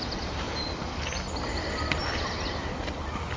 Bradford Peverell, Dorset, UK - Walking Meditation
A short walking meditation ending at 'Being Peace' cottage, New Barn Field Centre, near Dorchester whilst on a weekend retreat. Wind noise intentionally recorded to add to the sense of place. Binaural recording using a matched pair of Naiant X-X microphones attached to headphones.
25 April 2015, 14:30